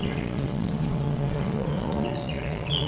金峰鄉介達國小, Taitung County - playground
Bird sound, playground, Elementary school student, Physical education class, Dog barking, Water droplets, Small aircraft in the distance
Zoom H2n MS+XY
28 March 2018, ~17:00